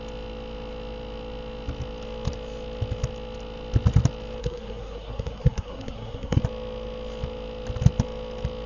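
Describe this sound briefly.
Irregular clicks of typing on a computer keyboard, coming in bursts with pauses between, over a steady electrical hum.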